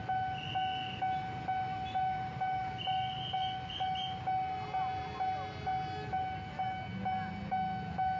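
Railway level-crossing warning bell ringing a steady pulsed tone, about two strokes a second, signalling that a train is approaching and the crossing is closed.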